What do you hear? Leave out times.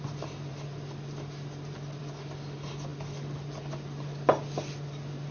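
Fingers pressing and patting soft dough into a cake pan: faint rubbing and light taps.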